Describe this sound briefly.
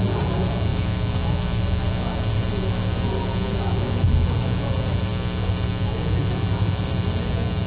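Steady electrical mains hum and buzz, with faint, indistinct conversation among several people beneath it.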